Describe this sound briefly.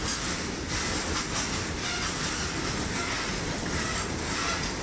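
Goods train of tank wagons rolling past close by: steady rumble of steel wheels on rail with rapid clickety-clack over the rail joints and brief high squeals from the wheels now and then.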